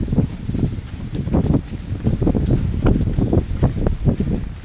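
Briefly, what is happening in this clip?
Strong wind buffeting the microphone, a loud low rumble that surges in irregular gusts.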